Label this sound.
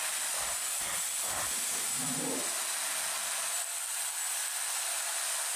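hiss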